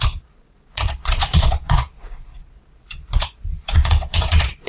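Computer keyboard typing: separate key presses in a few short bursts with pauses between them.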